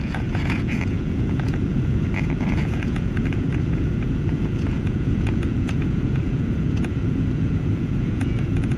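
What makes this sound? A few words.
jet airliner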